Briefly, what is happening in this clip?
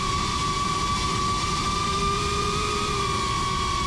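Cinewhoop FPV drone's brushless motors and ducted propellers whining steadily in flight.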